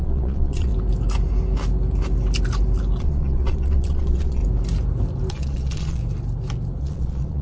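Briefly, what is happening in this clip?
Close-up chewing and biting of a Jollibee spicy fried chicken sandwich: crunches and wet mouth clicks, over a steady low hum.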